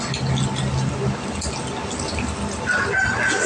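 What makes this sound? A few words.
rooster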